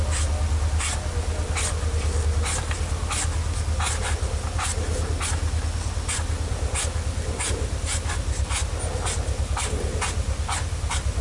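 Felt-tip marker scratching on paper in quick back-and-forth strokes, about two to three a second, as a shape is coloured in, over a steady low hum.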